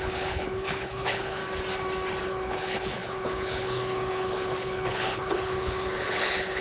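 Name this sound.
vacuum cleaner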